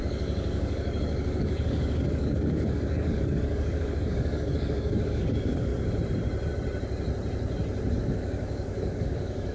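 Honda NC750X motorcycle's parallel-twin engine running at low speed, steady, with a low rumble of wind on the microphone.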